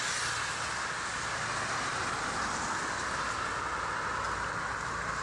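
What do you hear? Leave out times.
Steady road traffic.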